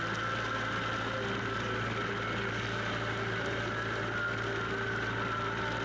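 Indian Chieftain motorcycle's V-twin engine running steadily at highway cruising speed, with wind rushing over the bike-mounted microphone.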